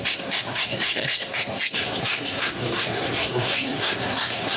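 Rapid, repeated scraping of a scaler over the scales of a large fish, about five strokes a second, as the fish is being scaled.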